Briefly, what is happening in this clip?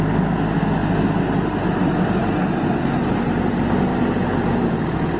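Diesel engine of a JCB 3DX backhoe loader running as it works the loader bucket, its note and loudness shifting up and down with the load.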